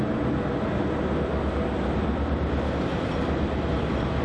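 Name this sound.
freight train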